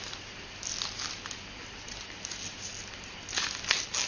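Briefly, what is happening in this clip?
Foil trading-card pack wrapper crinkling and tearing as it is opened by hand, in irregular bursts of crackle.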